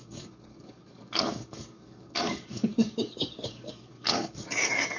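Plastic squeeze bottle of yellow mustard sputtering as it is squeezed, giving wet, fart-like squirts of air and mustard in three bursts.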